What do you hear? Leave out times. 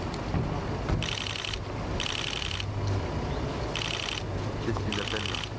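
Press photographers' camera shutters firing in short rapid bursts, about eight of them, over low background chatter from the gathered crowd.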